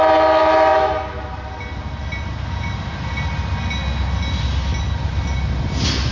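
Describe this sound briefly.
Diesel freight train running with a steady low rumble.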